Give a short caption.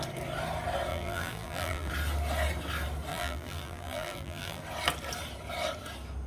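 Metal spoon scraping and rubbing continuously against the bottom of a metal pot as vanilla custard mix is stirred into milk.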